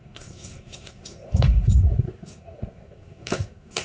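Laminated picture cards being handled and pressed onto a plastic-sleeved file folder page: a few soft rustles and taps of card and plastic, with a dull thump about one and a half seconds in.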